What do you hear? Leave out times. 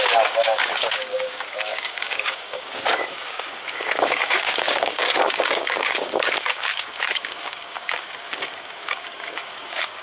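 Handling noise from an Axon Body 2 body camera worn on an officer: irregular clicks, knocks and rustling as the camera is jostled against the uniform while the officer gets out of the patrol car and moves on foot.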